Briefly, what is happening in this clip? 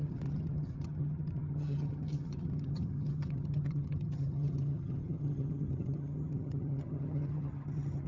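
Car driving along a paved road, heard from inside the cabin: a steady low engine hum and tyre noise, with a few faint ticks.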